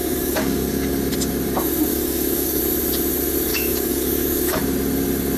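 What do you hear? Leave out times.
Fractional RF microneedling machine running in automatic mode: a touchscreen beep.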